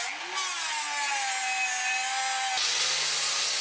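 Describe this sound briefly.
A small rotary tool's abrasive wheel grinding the steel edge of a meat cleaver, its motor pitch repeatedly dipping and recovering.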